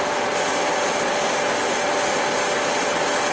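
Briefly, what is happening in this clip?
Webster Bennett vertical turret lathe running under power: a steady mechanical whir with a constant hum tone, shifting slightly in tone a few times.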